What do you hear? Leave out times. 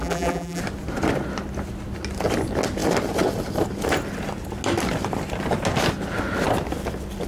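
Plastic parts bags crinkling, with scattered small clicks from hand tools and a brass fitting being handled.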